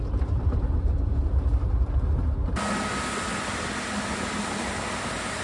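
Low, steady rumble of a Volvo VNR semi truck's engine heard from inside its cab while driving. About two and a half seconds in, it cuts abruptly to a John Deere S790 combine running close by as it unloads peas through its auger into a grain trailer: a steady, full-range noise with a faint high whine.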